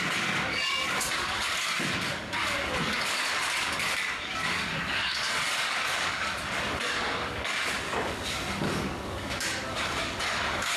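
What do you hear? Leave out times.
Irregular metal clanks and knocks from a funfair ride being taken apart, its parts handled and struck, over a constant background noise.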